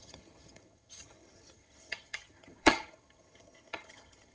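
Hard plastic sewing-machine extension table being handled and set into place around the machine: a few light clicks, one sharper knock just before three seconds in and a smaller one near the end, with soft rubbing between.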